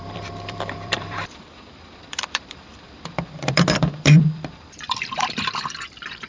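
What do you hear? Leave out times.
Electric oral irrigator in use.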